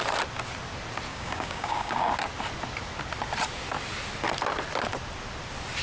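Sheet-film holders for a large format camera handled and set down, with sharp plastic clacks in clusters near the start, about two and a half seconds in, and around five seconds in.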